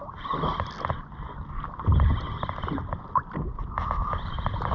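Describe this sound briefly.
Water splashing and gurgling against a plastic fishing kayak's hull.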